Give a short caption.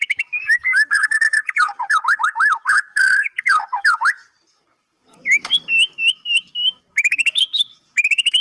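Caged Borneo murai batu (white-rumped shama) singing loudly. It gives a string of short upward-sweeping whistles.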